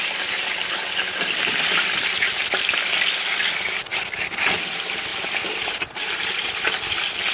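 Marinated pork ribs sizzling steadily as they fry in oil in a nonstick frying pan, with scattered small crackles and pops.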